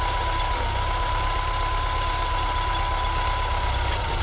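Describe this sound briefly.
Tractor diesel engine idling steadily: a constant low rumble with a thin, slightly wavering whine above it.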